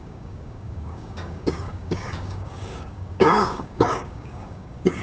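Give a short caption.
A person coughing and clearing their throat in several short fits.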